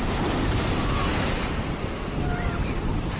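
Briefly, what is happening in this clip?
Small waves breaking and foaming in over a sandy shore, with wind rumbling on the phone's microphone.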